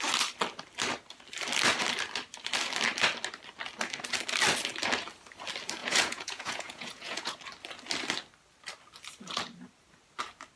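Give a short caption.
A FedEx Express plastic mailer bag crinkling loudly as it is handled and pulled open, with sharp crackles and some tearing of the plastic.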